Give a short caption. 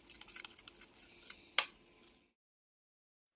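A metal spoon stirring a soy-vinegar dipping sauce in a ceramic bowl, clinking lightly against the sides.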